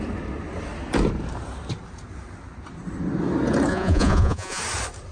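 Fiat Ducato van's cab door and body as someone climbs in: a sharp knock about a second in, then clothing and body movement and a heavy door thump about four seconds in. A low rumble of car-park traffic runs underneath.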